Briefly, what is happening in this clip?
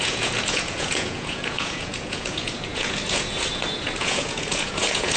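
Paper courier envelope and plastic packaging pouch crinkling and crackling as they are opened and unwrapped by hand.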